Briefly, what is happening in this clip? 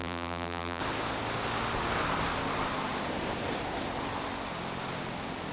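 Yamaha YZ450F single-cylinder four-stroke engine heard onboard, its pitch repeatedly rising and falling as it revs up and backs off between corners. Several bursts of wind noise on the microphone.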